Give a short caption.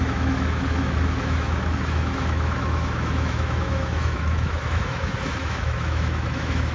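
Tractor diesel engines running steadily under load as a tractor-driven Shaktiman fodder harvester chops standing corn and blows the chopped silage into a trolley, one steady mechanical drone.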